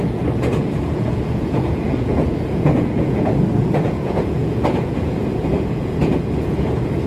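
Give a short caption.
Meitetsu limited express train running at speed, heard from inside the carriage.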